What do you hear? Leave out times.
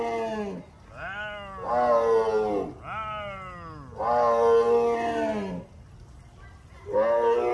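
Tiger calling repeatedly.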